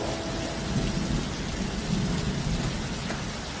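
Steady heavy rain falling, with a low rumble underneath. A few held tones fade out in the first second and a half.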